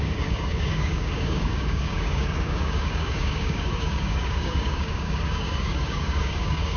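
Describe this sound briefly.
Cabin noise of a Mercedes-Benz 1626 coach under way at highway speed.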